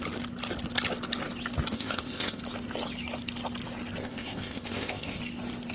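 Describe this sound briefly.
Piglets rooting and chewing with their snouts in the dirt.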